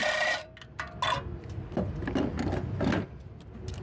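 A cordless ratchet motor whirs for about half a second, backing out a spark plug through a 13/16 socket and extension. Several sharp metallic clicks and knocks of the tool and socket follow.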